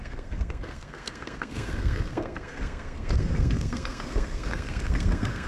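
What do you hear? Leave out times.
Mountain bike running down a dirt freeride trail: tyre roar and the bike's rattling, with wind buffeting the microphone.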